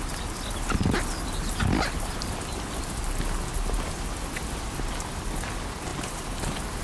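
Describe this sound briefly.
Heavy rain with a steady hiss and scattered drop ticks.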